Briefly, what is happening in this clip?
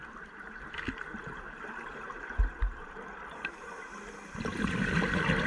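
A scuba diver breathing through a regulator underwater.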